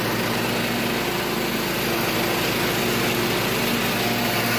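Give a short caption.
Toro riding lawn tractor's engine running at a steady speed while mowing grass, with its pitch shifting slightly now and then.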